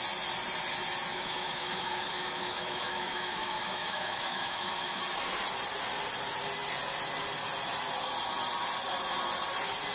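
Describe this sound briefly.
Large vertical sawmill band saw running steadily, a continuous whirring with a high hiss over it.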